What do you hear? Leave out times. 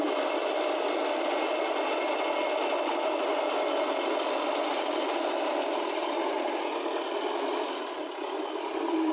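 JCB 3DX backhoe loader's diesel engine running steadily while the machine works earth.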